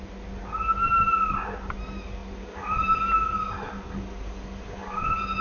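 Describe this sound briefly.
An animal's call.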